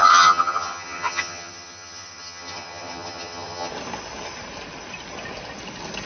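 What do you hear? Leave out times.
Hot water poured from a metal pot into a cone coffee filter on a thermos flask, a faint steady trickle.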